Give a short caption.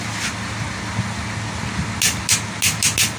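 Ratchet wrench clicking on the connecting-rod cap bolts of a Nissan MR18 engine, tightened toward about 35–40.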